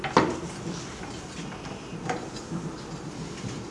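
A silicone cover being pressed by hand into the metal frame of a sublimation vacuum machine's plate: two sharp knocks right at the start, then a few lighter taps and handling noises.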